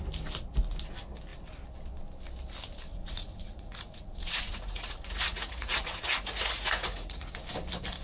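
Foil trading-card pack torn open by hand: a run of crackling rips and crinkles, loudest about midway, as the wrapper is pulled apart from around the cards.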